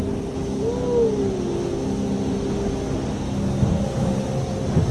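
Outboard engine of a Stabicraft 2250 Centre Cab boat running steadily at cruising speed, a low rumble with a constant hum. About a second in, a short tone rises and then falls back.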